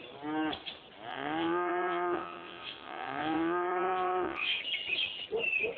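A cow mooing: a short call, then two long calls that rise and then hold steady. Birds chirp around the calls.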